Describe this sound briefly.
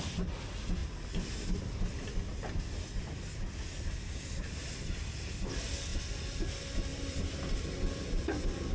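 Steam traction engine exhaust chuffing with steam hissing.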